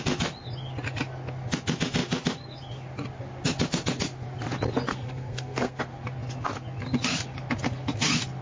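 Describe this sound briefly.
Hammer striking a steel punch held against a car door check's metal arm clamped in a bench vise, sharp metallic taps coming in quick runs and single blows, driving out the retaining clip. A steady low hum lies under the taps.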